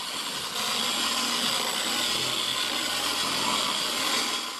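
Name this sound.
cloth wiping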